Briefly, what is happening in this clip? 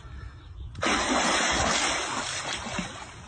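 A large hooked fish thrashing at the surface near the bank and splashing water.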